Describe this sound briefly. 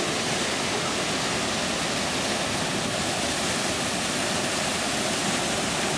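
Muddy floodwater from a rain-filled lake pouring over a rocky ledge as a waterfall: a loud, steady rush of falling water.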